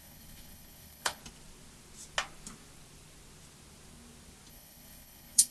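A few small, sharp clicks, four spread over several seconds, as hands fit a LiPo battery wire and heat shrink into a plastic QS8 connector, over a faint low hum.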